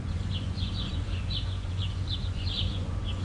Basbellain, Luxemburg - Basbellain, church cemetery, church bell
Auf dem Kirchfriedhof an einem Sommerabend. Die abendliche Atmosphäre des Ortes mit Kuhrufen, Vögeln in den Bäumen, leichtem Straßenverkehr, einem Flugzeug und die viertel vor neun Glocke der Kirche.
On the village cemetery on a summer evening. The town atmosphere with a cow calling, birds in the trees, light street traffic, a plane in the sky and the church bell at a quarter to nine.
Troisvierges, Luxembourg, 4 August 2012, ~21:00